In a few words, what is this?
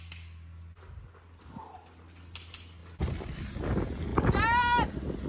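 grill tongs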